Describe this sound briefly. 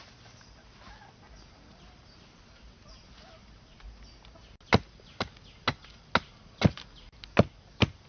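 Thin branches being chopped against a log with a blade.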